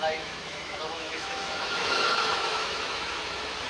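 A vehicle passing on the street, its engine and tyre noise swelling to its loudest a little after two seconds and then easing off, with a few words of a man's voice at the very start.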